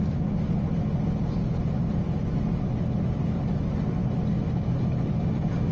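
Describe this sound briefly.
Running sound of a JR Hokkaido KiHa 40 series diesel railcar.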